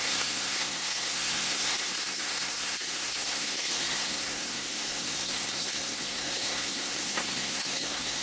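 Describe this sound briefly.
Sliced red and yellow bell peppers, later joined by dried sardines, sizzling in sesame oil in a frying pan as they are stirred with chopsticks. A steady frying hiss sets in after a few clicks and a short hush.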